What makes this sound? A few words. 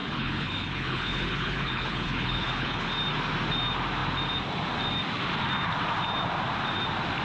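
dump truck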